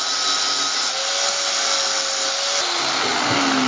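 Hand-held angle grinder with an abrasive disc running against a rusty steel chisel, grinding the rust off. About three seconds in it is switched off and its whine falls in pitch as it spins down.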